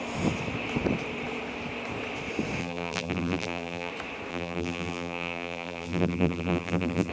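Wind buffeting the microphone on the open upper deck of a cruise ship moving slowly, with a steady high whine underneath. The wind noise grows louder about five and a half seconds in.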